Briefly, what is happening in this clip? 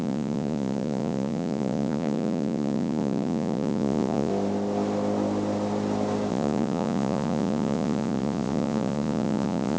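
Chinook ultralight's engine and propeller running steadily while the plane taxis.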